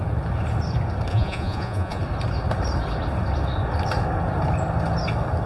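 Birds chirping here and there over a steady low rumble, with faint clicks and crunches from javelinas eating scattered corn.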